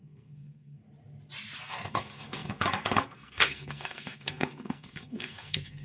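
Paper pages of a printed instruction booklet being turned and handled: a burst of rustling with sharp ticks that starts about one and a half seconds in and dies away near the end.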